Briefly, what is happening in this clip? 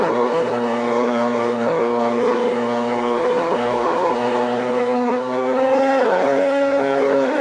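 Portable fire pump engine running flat out with a steady drone as it drives water through the hoses to the jets.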